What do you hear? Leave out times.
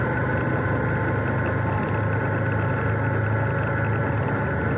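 Royal Enfield Interceptor 650's parallel-twin engine running steadily, heard from the handlebar.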